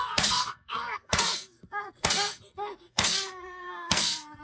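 Five sharp thwacks about a second apart, each followed at once by a child's high-pitched cry of mock pain. The last cry is held longer and slowly drops in pitch.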